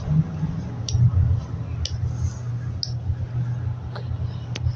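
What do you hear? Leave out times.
Handheld phone being moved about: low rubbing handling rumble with about nine light, sharp clicks at irregular intervals.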